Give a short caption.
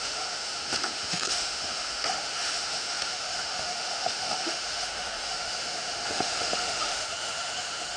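Whitewater rushing steadily as kayaks surf in a river wave.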